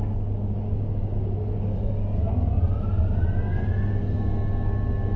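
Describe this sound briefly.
Ship-to-shore gantry crane's electric drives heard from the operator's cab: a steady low hum.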